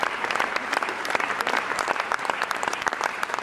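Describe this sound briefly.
Audience applauding.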